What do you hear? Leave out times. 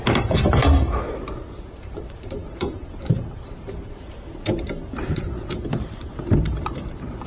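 Irregular clicks, taps and knocks of small metal parts being handled: bolts and a ground wire being fitted to a refrigerator condenser fan motor.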